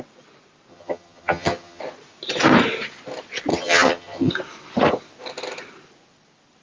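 Paper towel being handled and crinkled: a run of short rustles and light knocks, loudest about three and four seconds in.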